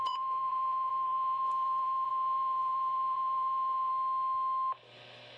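NOAA Weather Radio warning alarm tone, a single steady 1050 Hz beep through a Midland weather radio's speaker, signalling a severe thunderstorm warning. It lasts about five seconds and cuts off sharply, leaving a hiss of broadcast static.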